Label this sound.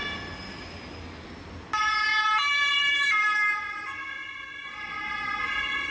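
street traffic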